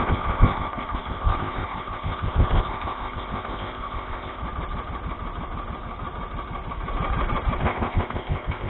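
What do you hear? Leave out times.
Small outrigger boat's engine running steadily under way, with an even, fast pulsing drone.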